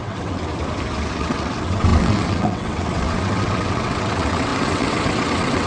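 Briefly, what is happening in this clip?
An older Honda sedan's engine running at low revs as the car rolls in slowly and idles, a steady hum with small swells.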